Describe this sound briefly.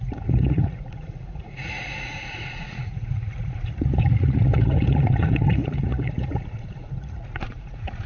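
Scuba diver breathing through a regulator underwater: a short hissing inhale through the demand valve.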